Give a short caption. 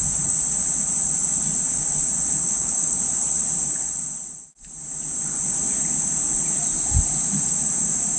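Insect chorus.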